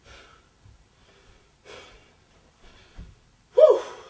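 A person breathing hard: faint breaths and exhales, a soft low thump just after three seconds, then a louder short voiced sigh near the end.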